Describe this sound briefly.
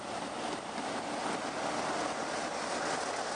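Class 47 diesel locomotive's Sulzer twelve-cylinder engine running as the locomotive rolls slowly past, getting louder as it draws level.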